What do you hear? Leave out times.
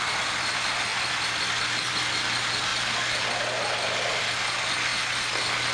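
Several battery-operated TrackMaster toy trains running on plastic track: a steady whir of their small motors and rattling of wheels over the track.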